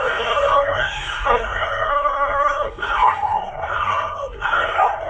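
A dog howling in long, wavering notes together with a newborn baby crying, with a short break about two and a half seconds in.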